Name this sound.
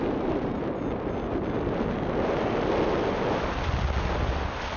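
wind noise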